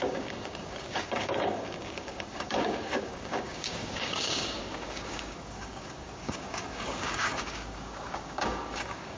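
Scattered light clicks and scrapes of pliers and gloved hands working on the hardware of a disc brake caliper, with a short rasping scrape about four seconds in; the middle-to-late stretch is quieter.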